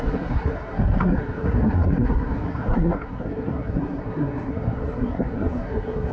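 Wind buffeting the microphone of a camera riding along a city road, a low gusty rumble with road and traffic noise under it; the strongest gusts come about one, two and three seconds in, then it settles to a steadier rush.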